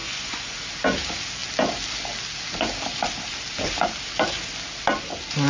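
Diced apples sizzling in butter in a frying pan while a wooden spoon stirs them, with a steady frying hiss and about eight irregular knocks and scrapes of the spoon against the pan.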